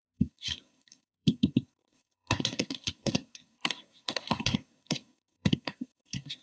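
Typing on a computer keyboard: a rapid, irregular run of key clicks with a short pause about one and a half seconds in.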